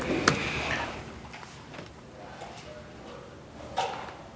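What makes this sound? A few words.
laughter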